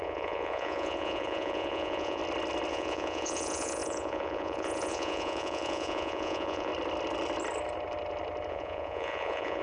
East Austin, Austin, TX, USA - Eva's Desk Fan
Recorded with a pair of JrF contact mics and a Marantz PMD661